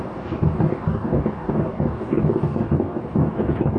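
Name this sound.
fireworks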